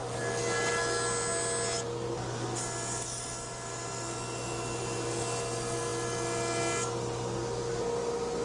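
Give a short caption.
Woodworking machines milling a walnut board: a jointer runs with its motor humming as the board is face-jointed.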